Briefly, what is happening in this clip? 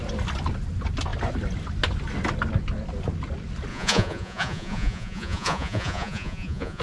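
Ambience aboard a small fishing boat on open ocean: a steady low rumble of wind on the microphone, with scattered light knocks at irregular moments.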